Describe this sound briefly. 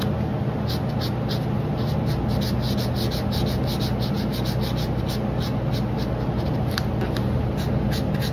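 Felt-tip marker scribbling on drawing paper in quick, rapid back-and-forth strokes while colouring in a ring, with a steady low hum underneath.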